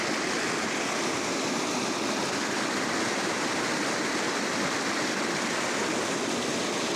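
Rain-swollen stream rushing over rock and splashing down a small cascade, a steady rush of water with no let-up.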